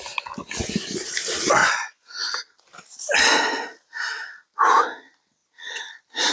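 A man breathing hard in a run of short, rough breaths, typical of being winded after a strenuous effort.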